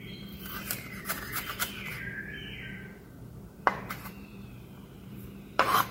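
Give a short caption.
Santoku knife chopping red onion on a plastic cutting board.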